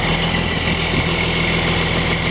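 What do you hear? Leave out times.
2006 Mack Granite plow truck's diesel engine running steadily.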